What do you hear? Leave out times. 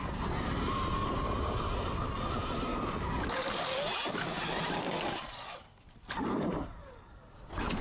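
Sur-Ron electric dirt bike being ridden over dirt: a thin, steady whine from its electric motor under a rush of wind and tyre noise.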